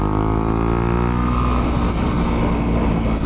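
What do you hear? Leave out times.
Motorcycle engine under way: the revs climb and fall back at each gear change.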